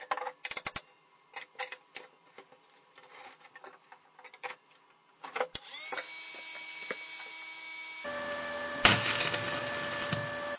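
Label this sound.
power tools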